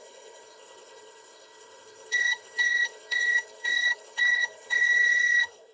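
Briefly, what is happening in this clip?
Toy microwave oven: a few plastic clicks of its door, two short button beeps.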